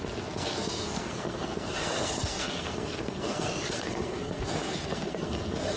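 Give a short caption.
Wooden spoon stirring and folding thick baked beans and pulled pork in a pot.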